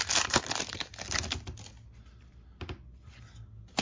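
Foil trading-card pack wrapper crinkling and tearing as it is ripped open, dense and loud for about the first two seconds. Then it goes quieter, with a few faint clicks and one sharp click at the end.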